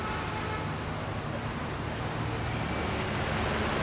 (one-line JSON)
{"title": "New Howrah Bridge Approach Rd, Gulmohar Railway Quarters, Mali Panchghara, Howrah, West Bengal, Inde - Howra Bridge - Ambiance", "date": "2003-02-24 15:00:00", "description": "Howrah Bridge\nAmbiance sur le pont", "latitude": "22.59", "longitude": "88.35", "timezone": "Asia/Kolkata"}